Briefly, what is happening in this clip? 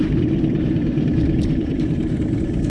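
Boat motor running steadily with a low rumble and a constant hum, with a few sharp knocks and some rustling of gear close to the microphone.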